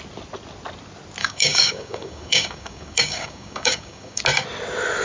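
Close-miked eating sounds of a person chewing spicy ramen with sausages: quiet chewing, then five loud, sharp mouth smacks about half a second to a second apart. Near the end comes a breathy hiss of about a second, air drawn in against the chilli heat.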